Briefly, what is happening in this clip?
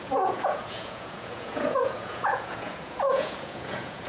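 Domestic chickens clucking: a string of short, low clucks spaced irregularly.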